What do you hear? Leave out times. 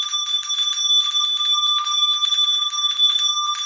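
A metal hand bell shaken rapidly and continuously.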